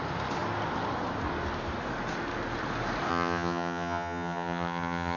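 Steady road traffic noise, swelling slightly about four seconds in.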